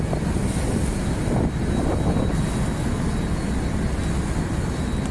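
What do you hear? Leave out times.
Steady, loud drone of a tugboat's engines with churning water and wind, heard on deck.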